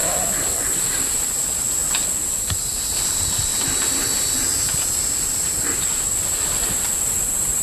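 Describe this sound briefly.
Steady, high-pitched drone of an insect chorus.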